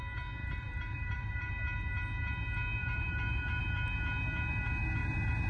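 Grade-crossing signal bell ringing steadily over the low rumble of an approaching diesel-hauled freight train, the rumble growing louder near the end.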